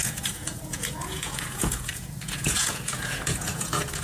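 Light irregular clicks and rustling of thin electrical wires being handled and twisted together.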